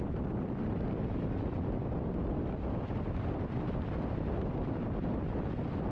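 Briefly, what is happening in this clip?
Loud, steady wind rushing over the microphone of a camera on a fire engine's front bumper at highway speed, mixed with the road and tyre noise of the moving truck.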